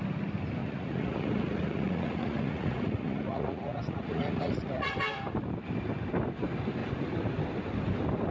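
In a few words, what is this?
traffic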